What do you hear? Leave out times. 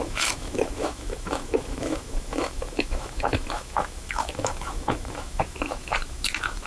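Close-miked crunchy bites and chewing of a croffle (croissant waffle), its crisp crust crackling between the teeth.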